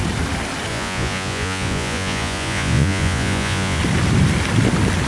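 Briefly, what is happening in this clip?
Fountain jets splashing into a shallow pool: a steady hiss of falling water.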